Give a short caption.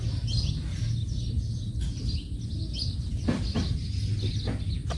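Small birds chirping over and over, over a low steady hum.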